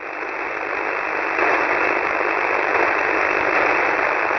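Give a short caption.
Shortwave radio static: a steady hiss from a receiver in single-sideband mode tuned to 4310 kHz, with no signal yet.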